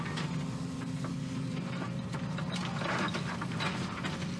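Excavator diesel engine and hydraulics running steadily, heard from inside the cab. Scattered clicks and scrapes come through, most of them about three seconds in, as the level bucket sweeps across loose dirt and stones.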